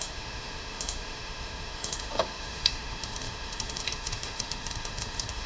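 Mouse clicks, then typing on a computer keyboard in quick keystrokes through the second half. A faint steady whine from the computer runs underneath.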